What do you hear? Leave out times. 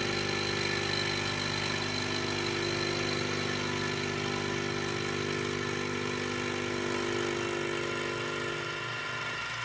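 Vertical mini-mill running at a fairly high spindle speed.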